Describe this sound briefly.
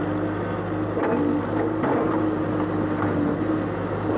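JCB backhoe loader's diesel engine running steadily, with repeated irregular clunks and knocks as the backhoe bucket works against river boulders.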